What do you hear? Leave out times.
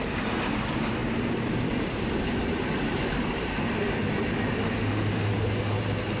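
A tram running on its rails, growing louder as it comes closer.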